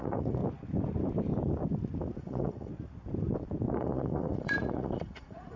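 A metal softball bat hits the ball with one sharp ping about three-quarters of the way in, over steady background noise. Spectators start shouting right at the end.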